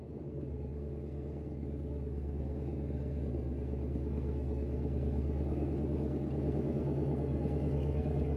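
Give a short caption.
Tuned 2020 Shelby GT500's supercharged 5.2-litre V8 running through its modified X-pipe exhaust, idling with a deep steady burble as the car backs slowly out, with a few brief louder bursts along the way.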